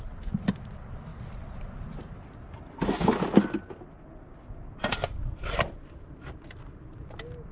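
Steel shovel digging into dry, stony soil: a knock at the start and another about half a second in, then a longer gritty scrape of the blade through dirt and gravel, followed by two short scrapes.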